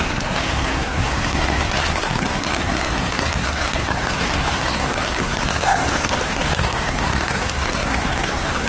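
Steady outdoor background hiss with a low rumble, and a few faint clicks. A short high chirp comes about five and a half seconds in.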